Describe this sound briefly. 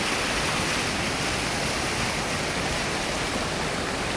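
Steady rushing of a river in flood: fast, deep, muddy water running high along its bank.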